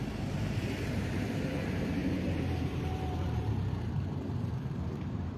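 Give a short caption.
Town street traffic: cars and motorcycles passing in a steady wash of road noise.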